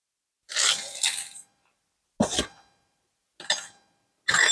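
Cooking utensils and a paper plate being handled on a plastic cutting board: four short clatters and rustles with pauses between, the last, near the end, the loudest.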